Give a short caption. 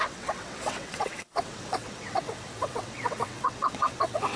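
Chukar partridge calling.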